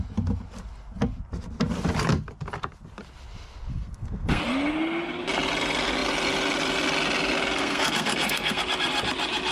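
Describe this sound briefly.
A few knocks and rustles.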